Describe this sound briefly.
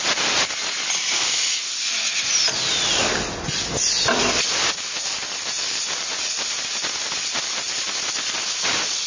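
Fiber laser tube cutter cutting a square metal tube: the assist gas jet from the cutting nozzle gives a loud, steady hiss. A couple of brief falling whistles sound over it.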